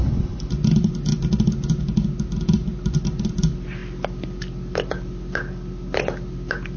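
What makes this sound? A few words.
tapping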